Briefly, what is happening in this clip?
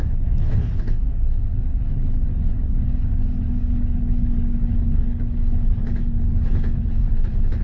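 London bus running along the road: a steady drivetrain drone over low road rumble, with scattered rattles and knocks from the body.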